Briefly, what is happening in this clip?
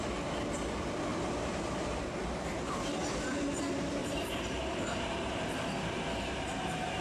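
MTR C-Train electric metro train coming out of the tunnel with a rising rumble.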